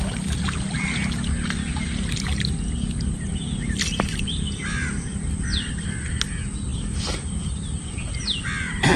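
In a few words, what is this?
cast net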